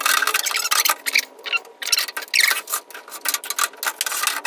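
Scattered small clicks, taps and rubbing as hands handle a grow-light bar inside a glass-and-metal display cabinet.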